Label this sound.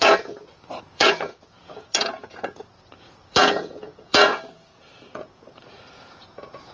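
hammer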